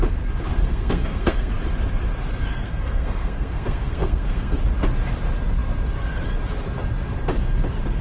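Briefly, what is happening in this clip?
Empty covered-hopper grain cars of a freight train rolling slowly past: a steady low rumble with the wheels clicking over rail joints, and a thin steady high tone over it.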